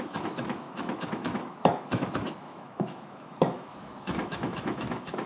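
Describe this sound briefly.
Knife rapidly chopping red chillies on a wooden cutting board: quick knocks of the blade on the board in fast runs, broken by short pauses.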